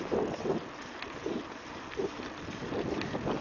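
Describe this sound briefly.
Wind buffeting the microphone of a camera riding on a moving bicycle, a rough gusty rushing.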